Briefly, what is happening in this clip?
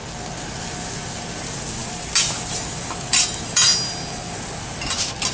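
Cuttlefish and a potato slice sizzling steadily on a steel teppanyaki griddle.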